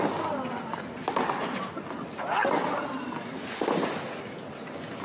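Tennis rally: racket strikes on the ball about every second and a quarter, four in all, with players grunting on their shots.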